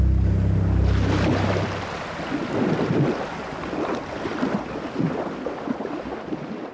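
Small sea waves lapping and washing up onto a shore in uneven surges, fading out at the end.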